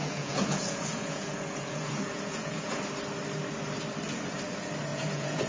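Seaweed washing machine running steadily, its electric motor humming under the hiss and splash of water spraying over the seaweed, with a couple of light knocks about half a second in.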